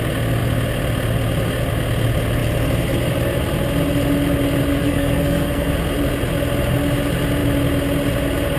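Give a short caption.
Case tractor's diesel engine running steadily as it drives along pushing a front snow plough blade, heard from inside the cab.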